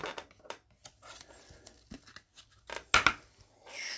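Trading card being slid into a rigid plastic toploader and handled: a run of light clicks and scrapes of card on plastic, with two louder clicks about three seconds in and a short sliding rush near the end.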